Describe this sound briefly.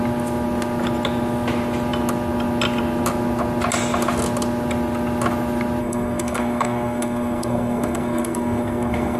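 Light, irregular metallic clicks and taps as brake pads are worked back into a Brembo motorcycle brake caliper by gloved hands.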